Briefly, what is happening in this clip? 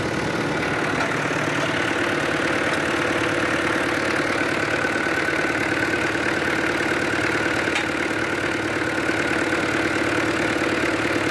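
Fiat 640 tractor's four-cylinder diesel engine idling steadily, just restarted after an airlock in its fuel system, with the fuel lines still being bled.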